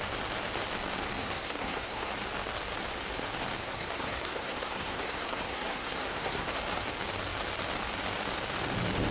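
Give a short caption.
Heavy rain falling steadily in a thunderstorm.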